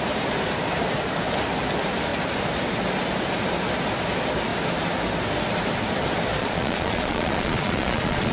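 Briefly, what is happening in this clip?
Heavy rain falling steadily on a street and roofs, a dense even hiss.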